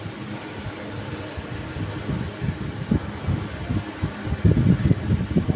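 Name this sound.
air noise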